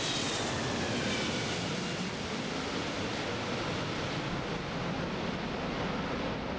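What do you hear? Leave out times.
Boeing 777-300 airliner's jet engines on landing approach.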